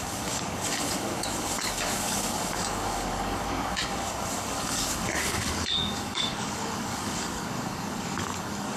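Scattered sharp metallic clicks and clinks over a faint background. The loudest are a pair about half a second apart some five and a half seconds in, each with a short ring.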